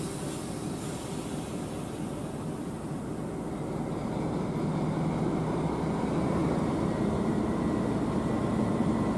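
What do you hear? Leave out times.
Class 754 diesel locomotive running as it draws a passenger train into the station, growing louder as it comes close and passes.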